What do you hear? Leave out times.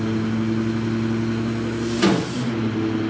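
Heavy truck's diesel engine running and speeding up and slowing down several times.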